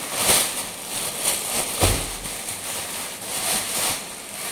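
Clear plastic packaging rustling and crinkling as hands pull it open and off a stack of notebooks, with a dull thump about two seconds in.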